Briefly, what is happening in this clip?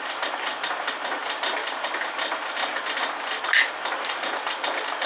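Clarke CL500M mini lathe running in reverse, its leadscrew driving the carriage back with the threading tool withdrawn, making a fast, steady mechanical ticking.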